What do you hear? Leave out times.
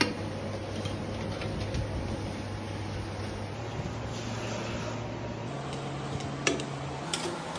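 A metal mesh strainer ladle clinks against a large aluminium cooking pot as parboiled rice is spread in it.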